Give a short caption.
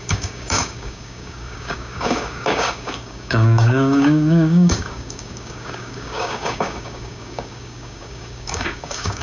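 Scattered light clicks and taps, typing-like, at an uneven pace.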